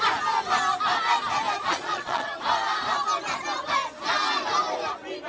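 A large group of men's voices chanting together loudly in a dahira, the Sufi devotional chant, with shouted calls over the massed voices. The chant dips briefly near the end before swelling again.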